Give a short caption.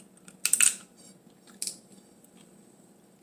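Eating boiled blue crab by hand: scattered sharp cracks and clicks of shell being broken and picked apart.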